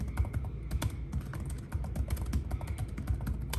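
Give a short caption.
Fast, continuous typing on a laptop's built-in membrane keyboard: a steady patter of many quick, soft key presses with no pauses.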